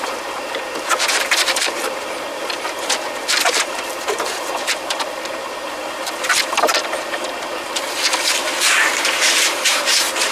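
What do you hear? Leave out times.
Scattered light clicks, knocks and rustles of hands handling wooden pieces and small hardware.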